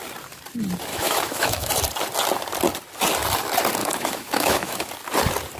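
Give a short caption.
Cabbage leaves rustling and crackling as they are handled close to the microphone, with irregular sharp snaps.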